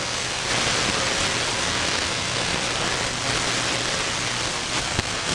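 CB radio receiver static: a steady hiss of band noise on an empty AM channel with the squelch open, heard once the other station unkeys. It stops as the next transmission comes in.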